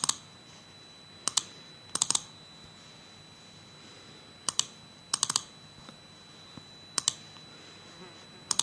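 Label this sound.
screen taps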